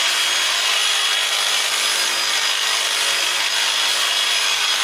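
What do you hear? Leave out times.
Electric sheep-shearing clippers running steadily and cutting through fleece, with a constant whine over the noise. The cutters are dulled from running into a metal ear tag, so the clippers are bogging down.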